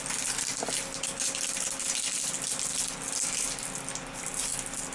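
Soft candy being chewed, with small wet clicks and smacks of the mouth, over a steady low hum in the room.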